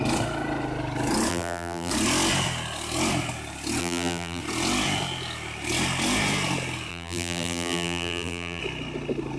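ATV engine revved hard in repeated bursts, about once a second, its wheels spinning and churning in deep mud: the quad is stuck and not getting traction.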